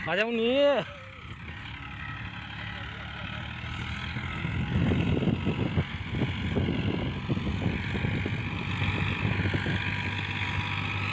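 Farmtrac Champion tractor's diesel engine running under load while pulling a seven-foot cultivator through dry soil. It swells louder from about three and a half seconds in as the tractor comes closer. A brief voice is heard about half a second in.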